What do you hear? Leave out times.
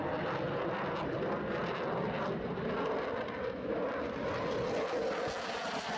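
Dassault Rafale fighter jet in flight, its twin Snecma M88 turbofans giving a loud, steady jet roar with a layered hum of several tones through it.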